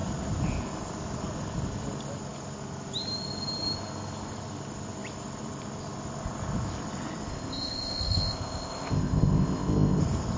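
Two short high whistle commands from a border collie handler to his dog, about four seconds apart, each rising quickly to a held note. A low rumble swells up near the end.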